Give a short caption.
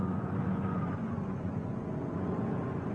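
Diesel engine of a tracked military vehicle running, its whine drifting slowly up and down in pitch.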